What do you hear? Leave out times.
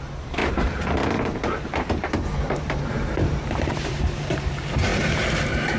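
Scattered clicks and knocks from handling inside a Lisunov Li-2 cockpit, over a low steady hum.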